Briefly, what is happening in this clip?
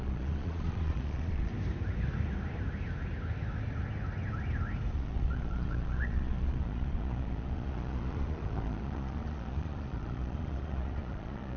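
City street traffic.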